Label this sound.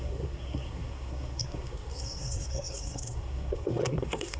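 field ambience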